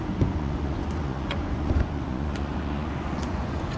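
Scattered light metallic clicks and a soft knock of hand tools on the bolts and bracket of the reverse-gear actuator as it is worked loose, over a steady low background rumble.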